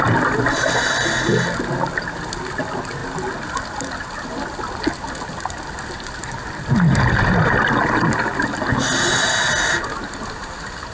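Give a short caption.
Scuba regulator breathing heard underwater.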